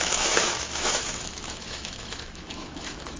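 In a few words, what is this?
packaging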